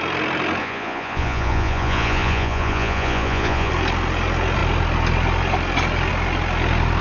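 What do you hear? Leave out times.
An engine running steadily, like a tractor's diesel idling.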